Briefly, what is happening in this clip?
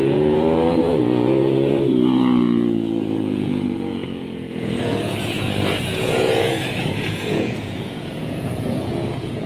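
Motorcycle engines revved hard as bikes ride past one after another, the pitch climbing and falling with each rev and pass, several times over.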